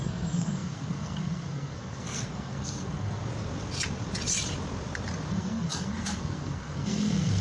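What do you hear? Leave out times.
Scattered small clicks of wiring connectors being plugged onto a front-loading washing machine's control board, over a steady low rumble.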